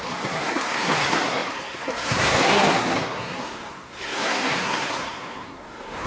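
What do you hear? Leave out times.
Small waves washing onto a pebble beach, rising and falling in surges.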